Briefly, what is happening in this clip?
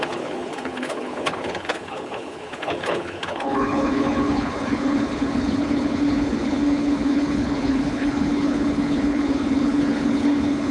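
Train riding noise heard from inside a carriage, with rattling and many sharp clicks from the running gear.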